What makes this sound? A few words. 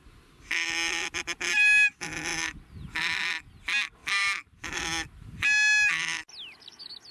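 goose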